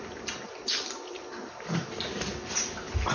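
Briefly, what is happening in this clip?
Chopsticks and utensils clinking and tapping against dishes at a meal table, scattered light clicks throughout.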